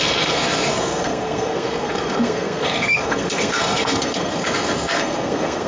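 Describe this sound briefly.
Scattered faint creaks, clicks and squeaks.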